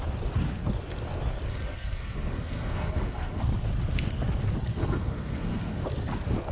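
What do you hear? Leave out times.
Wind buffeting the microphone of a body-mounted action camera while cycling, a steady low rumble with the bicycle's tyres running over rough pavement. A few faint clicks and rattles come through.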